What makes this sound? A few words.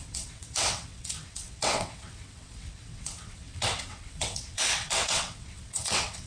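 wood fire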